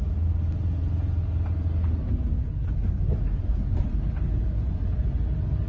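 Low, steady rumble of a moving car's engine and tyres, heard from inside the cabin.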